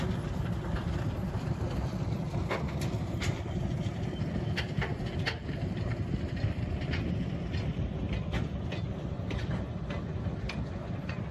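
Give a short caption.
Belt conveyor running loaded with rocks: a steady low mechanical drone with frequent sharp clacks of stones knocking against the belt and rollers.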